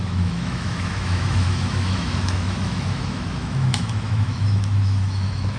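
Steady low mechanical hum, with a few brief light clicks over it.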